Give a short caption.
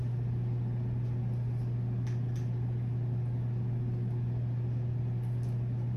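Steady low hum, with a few faint scattered clicks.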